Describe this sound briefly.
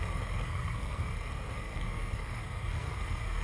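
Light aircraft's piston engine and propeller heard from inside the Jodel 120A's cockpit, a steady loud drone mixed with airflow noise, on final approach to a grass strip through to the landing roll.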